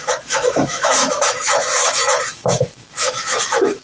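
Pen writing on a sheet of paper pinned to a board: faint, irregular short scratching strokes as a word is written, with one sharper tick a little before three seconds in.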